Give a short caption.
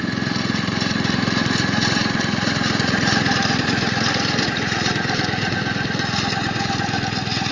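A Merry Tiller with a rotary mower attachment, its small petrol engine running steadily while it cuts grass.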